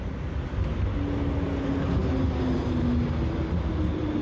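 Articulated electric tram pulling alongside the platform: a low rumble of wheels on rail with a whine from the electric drive that shifts in pitch in short steps from about a second in.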